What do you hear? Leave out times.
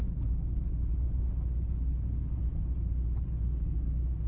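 Car driving over packed snow, heard from inside the cabin: a steady low rumble of engine and tyres.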